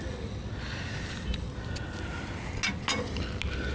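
Kitchen knife clinking on a wooden cutting board as a roast is sliced and the knife is put down: two sharp clinks close together about three seconds in, then a lighter one.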